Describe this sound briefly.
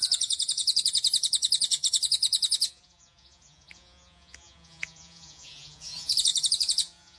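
A cililin songbird singing loudly.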